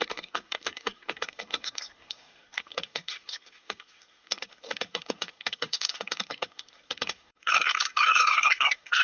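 Serrated table knife chopping hard blocks of camphor on a wooden cutting board: quick, uneven runs of sharp knocks and crunches. About two seconds before the end, a loud, high-pitched wavering sound takes over.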